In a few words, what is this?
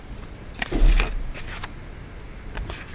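handling noise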